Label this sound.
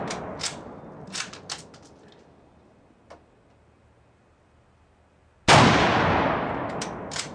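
rifle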